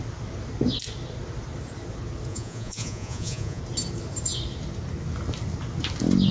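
A few sharp small clicks and ticks from small round pieces being handled and set down on a sheet-metal panel. The two loudest come about a second in and about three seconds in, with a duller knock near the end.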